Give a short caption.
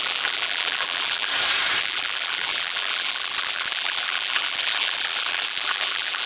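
Cauliflower and snow peas sizzling steadily in hot oil in a nonstick wok, stirred at times with a plastic slotted spatula.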